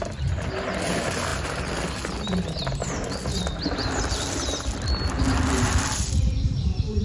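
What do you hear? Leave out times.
Outdoor ambience: a steady rushing noise with small birds chirping and twittering throughout.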